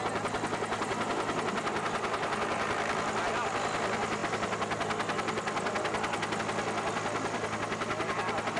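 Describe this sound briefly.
A Bell UH-1 Huey-type military helicopter runs on the ground with its two-bladed main rotor turning fast, giving a loud, steady, rhythmic blade beat over the turbine's hum.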